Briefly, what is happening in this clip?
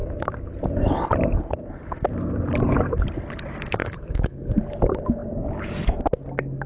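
Water splashing and sloshing around a camera at the surface against a boat hull, a quick run of irregular splashes and knocks.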